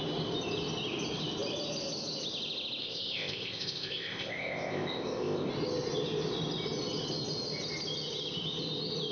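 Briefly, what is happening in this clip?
Many songbirds singing and calling at once, a dense chorus of chirps and trills, over a steady low background noise.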